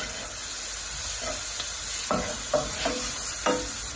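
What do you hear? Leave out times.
Onions and curry powder sizzling in hot oil in a nonstick pot, with a wooden spoon scraping and knocking against the pot in short, irregular strokes as it stirs. The curry powder is being fried until it turns grainy.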